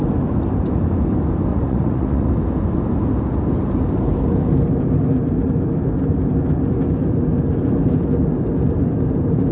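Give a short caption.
Steady drone inside a jet airliner's cabin in flight: engine and airflow noise heavy in the low end.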